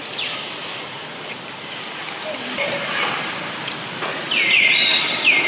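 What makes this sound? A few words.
animal calls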